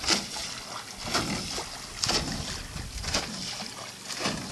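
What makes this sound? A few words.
water splashing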